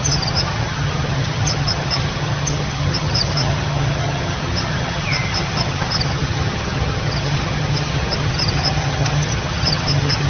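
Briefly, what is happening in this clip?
Insects chirping.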